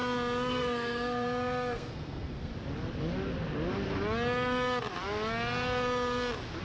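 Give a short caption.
Arctic Cat CFR 1000R snowmobile's two-stroke twin running loud through an aftermarket GGB exhaust.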